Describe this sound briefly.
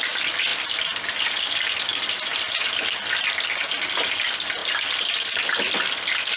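Chicken kebab patty shallow-frying in hot oil in a pan: a steady sizzle with fine, continuous crackling.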